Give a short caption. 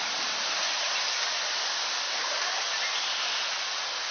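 Steady rain falling on leaves and water, an even hiss, with a few short bird chirps scattered through it.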